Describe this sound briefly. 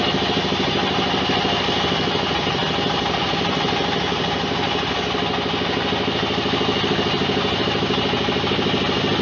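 Large vertical band saw running and ripping a long log lengthwise: a steady mechanical drone with a steady high-pitched whine from the blade cutting.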